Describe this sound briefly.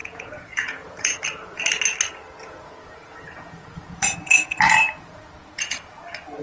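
Ice cubes and a metal spoon clinking against glass as ice is spooned out of a glass bowl, in scattered separate clinks.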